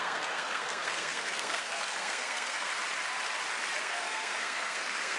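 A large theatre audience applauding and laughing: a steady wash of clapping.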